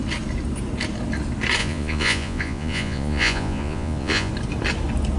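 Close chewing and crunching of salad, with short clicks and scrapes of a plastic fork in a paper bowl.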